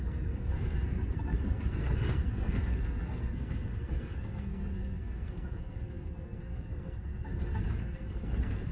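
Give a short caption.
City bus driving in traffic: steady engine and road rumble, with a low hum that comes and goes several times.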